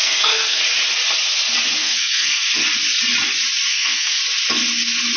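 Pieces of rohu fish and its fat frying in hot oil in a stainless steel kadai: a loud, steady sizzle, with a spatula stirring them in the pan.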